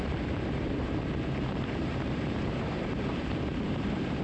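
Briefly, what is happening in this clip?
Motorcycle at road speed: the engine running under a steady rush of wind over the microphone, heaviest in the low end.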